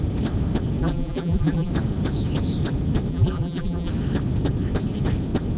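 A student's faint, off-microphone voice answering a question in a classroom, over steady low room noise with a run of faint ticks.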